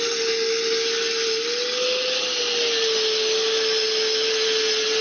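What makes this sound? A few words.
angle grinder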